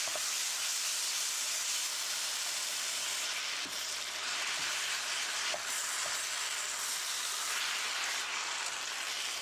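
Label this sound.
frying pan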